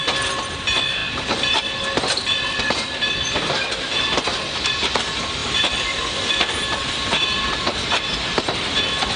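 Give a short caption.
Railroad passenger cars rolling past at slow speed, steel wheels clicking over the rail joints.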